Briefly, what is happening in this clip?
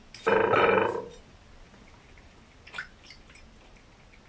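Cat lapping water from a ceramic bowl, soft wet laps throughout.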